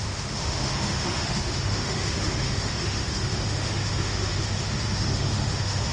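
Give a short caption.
Insects trilling steadily in a high, rapidly pulsing chorus over a low rumble.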